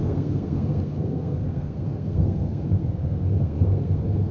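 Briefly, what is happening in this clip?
Thunder.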